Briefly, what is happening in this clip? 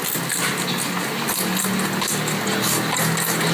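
Mini lop rabbit chewing a crisp anise stalk: quick, irregular crunching and snapping bites.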